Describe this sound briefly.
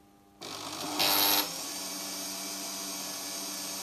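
Märklin 7027 H0 model turntable's electric drive motor whirring steadily as the bridge turns.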